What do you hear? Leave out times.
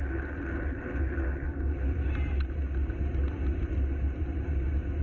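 Wind noise and road rumble on a bicycle-mounted camera's microphone while riding.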